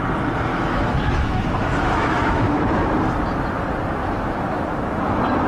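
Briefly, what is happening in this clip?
Outdoor street ambience at a tram stop.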